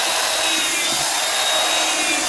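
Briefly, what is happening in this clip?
Cordless drill running continuously with a long bit boring into a pumpkin's rind and flesh: a steady motor whine over rough grinding.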